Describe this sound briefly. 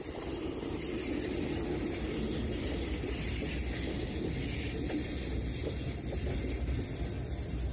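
VL10 electric locomotive hauling a passenger train past at close range.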